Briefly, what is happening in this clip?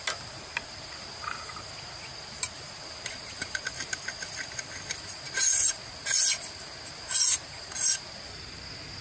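A machete-style bush knife scraping along thin bamboo strips in rasping strokes.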